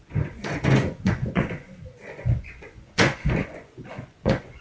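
Irregular thumps and knocks from the upstairs apartment, heard through the ceiling, about eight in five seconds, the sharpest and loudest a little after three seconds in. The uploader complains of this as neighbours stomping overhead.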